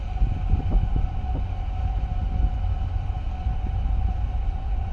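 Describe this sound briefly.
Large container ship passing close by: its engines and machinery give a steady low rumble, with a constant hum and a few higher tones above it.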